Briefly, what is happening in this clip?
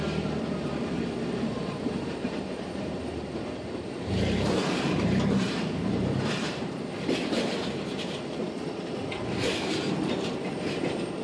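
Airbus A320 jet engines whining steadily on the ramp during pushback.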